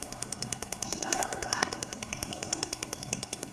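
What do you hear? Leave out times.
Pulsed laser welder firing in automatic rotary welding.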